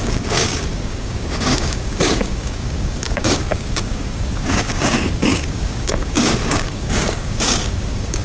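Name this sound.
scraping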